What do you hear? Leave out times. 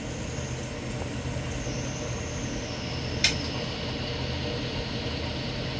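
Steady low hum with a faint high whine that slowly drifts lower, broken by two sharp clicks.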